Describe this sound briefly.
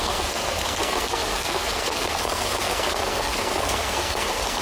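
Steady rain falling on a window: an even wash of rain with countless small drops ticking against the glass.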